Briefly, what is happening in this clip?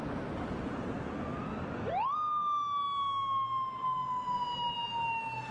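Road traffic noise.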